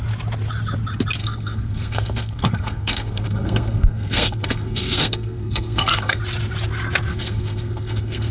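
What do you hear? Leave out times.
Scattered clinks, clicks and scrapes of metal parts and hand tools being handled during front suspension work on a Jeep Cherokee XJ, over a steady low hum.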